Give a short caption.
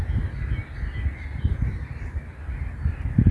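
Wind buffeting the microphone in uneven low gusts, with faint distant bird calls above it.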